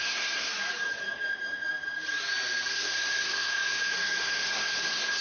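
Handheld electric power tool with a wire brush scrubbing grime off the face of an Isuzu 4BD1 diesel cylinder head: a steady high motor whine under a scratchy hiss. The hiss lets up for about a second a little past half a second in while the motor keeps running, then returns.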